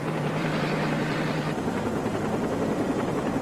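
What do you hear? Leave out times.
Light aircraft's propeller engine droning steadily at low speed.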